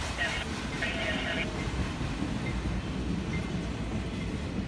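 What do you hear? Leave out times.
Freight locomotive air horn sounding three chord blasts.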